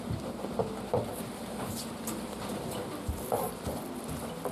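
Puppy playing with a spiky brush on a fabric dog bed: scattered soft knocks and scuffles from paws, mouth and brush, several in a few seconds.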